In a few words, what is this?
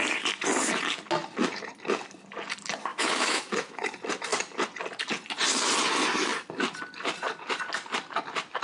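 eating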